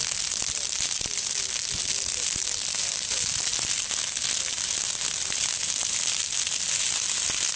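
Prescribed-burn fire in brush and juniper, crackling with a dense, irregular stream of sharp pops over a steady hiss.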